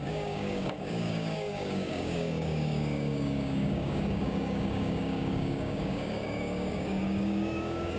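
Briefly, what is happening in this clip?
Holden V8 Supercar's V8 engine heard from inside the cockpit, its revs repeatedly climbing and dropping back as the car accelerates, slows and changes gear around the lap.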